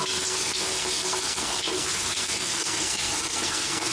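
Shower water running steadily, a continuous hiss of spray, with faint short scrapes of a razor being drawn over shaving cream on the face.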